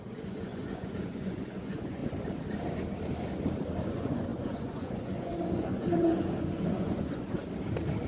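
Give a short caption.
Fan blades spinning inside a sheet-metal housing, running with a steady rumble and low hum, with dust blowing through it.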